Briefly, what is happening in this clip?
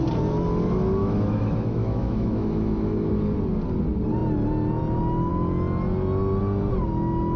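The supercharged 6.2-litre V8 of a Dodge Hellcat Redeye at full throttle on a drag pass. The engine note climbs steadily and drops back sharply at each upshift, several times, each gear pulling longer than the one before.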